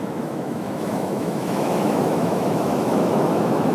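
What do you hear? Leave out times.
Ocean surf.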